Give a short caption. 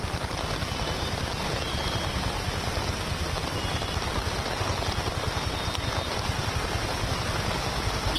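Steady noise of heavy rain and road traffic on a waterlogged street, with a few short car-horn toots.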